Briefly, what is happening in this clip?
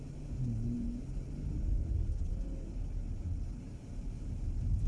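A car driving.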